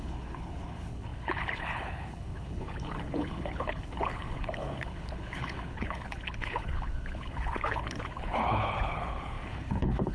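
Hooked white crappie splashing at the surface beside a kayak as it is reeled in and netted: two short bursts of splashing, about one and a half and eight and a half seconds in, with scattered small clicks between and a sharp knock near the end. Wind rumbles on the microphone.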